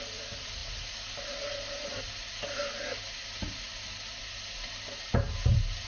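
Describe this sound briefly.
Minced meat going into hot oil in a frying pan and sizzling loudly.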